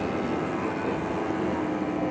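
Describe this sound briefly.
Engines of several radio-controlled WWI scale model airplanes droning together as they fly, several steady tones overlapping.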